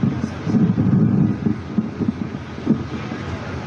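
Wind buffeting the microphone: an uneven low rumble, loudest in the first second and a half, then easing.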